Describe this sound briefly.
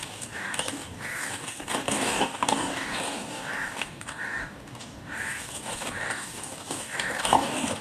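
Hand squeezing and crushing wet para (paradichlorobenzene) crystals in a bowl: a dense, continuous crunching and crackling of the granules grinding against each other.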